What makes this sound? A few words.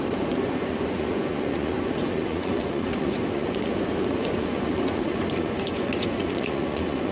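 circuit breaker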